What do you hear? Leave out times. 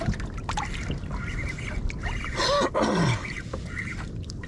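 Fishing from a kayak: a spinning reel winding in a fish hooked on a jig, with scattered small knocks and splashes over a steady low rumble.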